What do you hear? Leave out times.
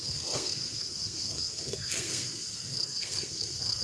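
A steady, high cricket chorus.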